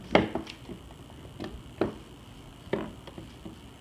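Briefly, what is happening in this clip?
Scattered light knocks and taps from a cardboard ball maze being tilted by hand, as the small ball rolls and bumps against the cardboard walls.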